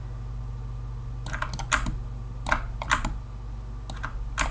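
Scattered clicks from a computer mouse and keyboard, coming in small clusters of two or three, over a faint steady low hum.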